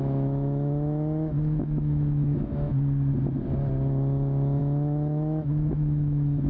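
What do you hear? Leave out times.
Kawasaki Z900's inline-four through a LeoVince LV10 slip-on exhaust, heard onboard while riding: the engine note climbs under acceleration and drops back with each upshift, several times over.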